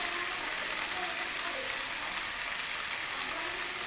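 Steady, soft sizzling of a spice paste frying in mustard oil around pieces of potato and raw banana in a non-stick pan. The masala has cooked down to the point where the oil separates from it.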